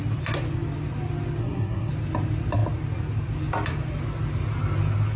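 A metal ladle clinking sharply against a cooking pot three times as rice is spooned in for the next biryani layer, over a steady low hum.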